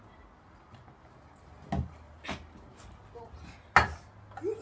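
Stunt scooter clattering on the ground: several sharp knocks, the loudest about four seconds in, from the deck and wheels hitting down as tricks are landed.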